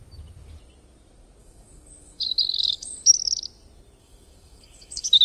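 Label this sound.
bird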